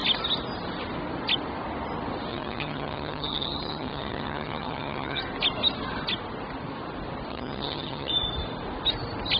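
Small garden songbirds chirping: short, high single chirps scattered irregularly, a few close together about five and a half seconds in and again near the end, over a steady background hiss.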